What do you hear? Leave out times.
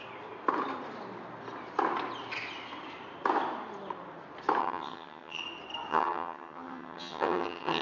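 Tennis balls struck by racquets in rallies on a hard court.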